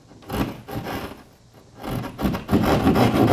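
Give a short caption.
A drywall jab saw's blade scraping back and forth along the edge of a hole cut in drywall, shaving it wider so the outlet box will friction-fit. The scraping comes in four runs of quick strokes with short pauses between them.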